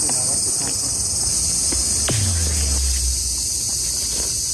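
Steady high-pitched chirring of insects in the roadside greenery. About two seconds in, a single tone sweeps quickly down and settles into a low hum for under a second.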